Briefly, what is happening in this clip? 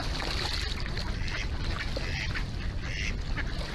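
Mallards calling: a fast run of short quacks.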